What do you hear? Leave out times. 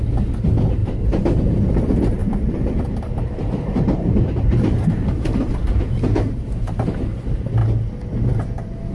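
Electric commuter train pulling away, heard from inside the car.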